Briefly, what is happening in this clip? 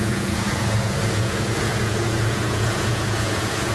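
Rotec R3600 nine-cylinder radial aircraft engine running steadily on a test stand, its fuel flow reading about 28 litres an hour.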